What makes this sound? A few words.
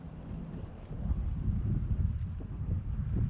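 wind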